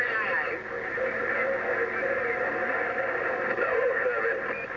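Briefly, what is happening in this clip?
Received audio from a President HR2510 radio tuned to 27.085 MHz: a crowded wash of distant stations talking over one another, garbled.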